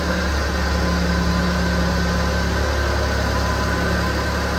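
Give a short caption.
Small three-cylinder engine of a 1997 Suzuki Carry DD51T kei truck idling steadily.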